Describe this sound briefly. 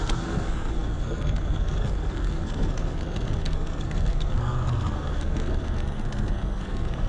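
Car driving in rain, heard from inside the cabin: a steady low rumble of tyres on the wet road with engine hum and rain hitting the car.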